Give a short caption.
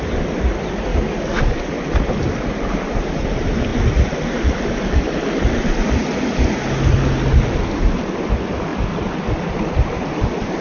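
Creek water rushing over rocks, a steady rush that grows gradually louder, with low thumps underneath.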